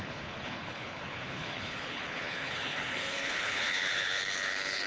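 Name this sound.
engine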